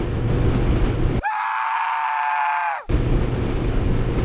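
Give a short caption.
Moto Guzzi V7's air-cooled transverse V-twin running under way, with steady wind and road noise on the rider's microphone.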